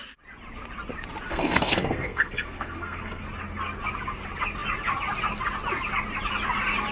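A large flock of broiler chickens clucking and cheeping continuously, many overlapping short calls. A brief rustling noise comes about two seconds in.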